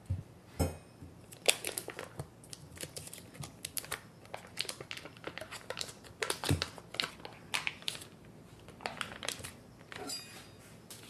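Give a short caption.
Foil-lined paper wrapper being unfolded and peeled off a block of butter by hand: dense crinkling and rustling.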